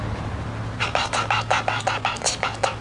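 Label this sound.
whisper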